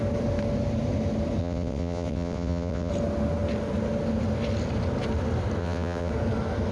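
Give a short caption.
Steady machine hum.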